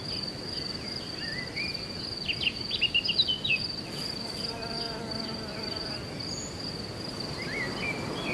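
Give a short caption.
Outdoor nature ambience: a steady, high-pitched insect trill runs throughout, with clusters of short bird chirps around it over a low background hiss.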